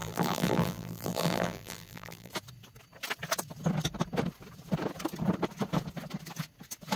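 Plastic snowmobile airbox being handled and worked into place over the engine: irregular knocks, clicks and rustles of plastic against the chassis and wiring. The loudest knock comes about one and a half seconds in.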